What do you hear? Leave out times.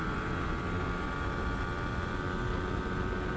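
Yamaha 155 cc single-cylinder motorcycle engine held at high revs under full throttle in fifth gear, its pitch nearly steady as the bike gains speed toward top speed, over heavy wind rush on the microphone.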